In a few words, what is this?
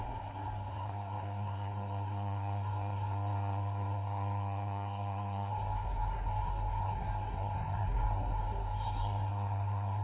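hum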